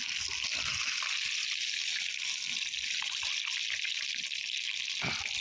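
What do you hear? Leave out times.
Small fire of twigs and dry stalks crackling, a dense run of fine pops and hiss.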